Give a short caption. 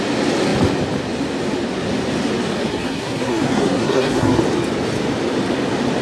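Freight train of tank wagons passing close by: a steady loud rumble of wagons rolling on the rails, with the clickety-clack of wheels clattering over rail joints.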